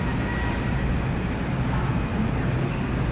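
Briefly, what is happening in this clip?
Steady low hum and rumble of supermarket background noise.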